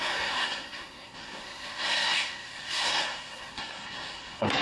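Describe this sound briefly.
Rustling and crinkling of cardboard and plastic packaging as wooden chair parts are unwrapped, in several separate bursts.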